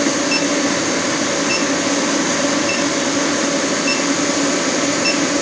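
Induction forge running under load as it heats a 1-inch round steel bar: a steady electrical hum with fan-like noise from the machine and its cooling unit. A short high beep repeats about every second and a quarter.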